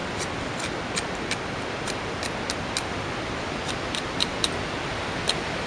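Campfire of small sticks crackling faintly: about a dozen sharp, irregular pops from the burning wood, the louder ones a little past halfway through.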